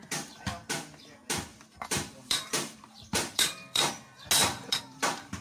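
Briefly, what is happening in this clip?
A manual impact driver being hit with a metal pipe to break loose a stuck Phillips screw.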